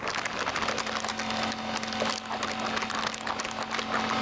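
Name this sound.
plastic bag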